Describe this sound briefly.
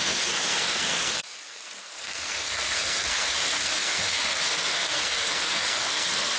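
Small waterfall and cascading mountain stream: a steady, even rush of water splashing over rock ledges. The rush dips briefly a few times as the view changes, and a low rumble runs underneath in the latter half.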